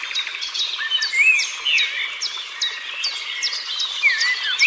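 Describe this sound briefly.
Forest birdsong chorus: many small birds chirping and whistling at once, with rapid repeated short downward-sweeping chirps and occasional longer warbled phrases, all high-pitched.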